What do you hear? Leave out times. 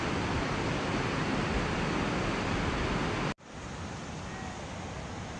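Fast-flowing flood river of muddy water rushing loudly and steadily.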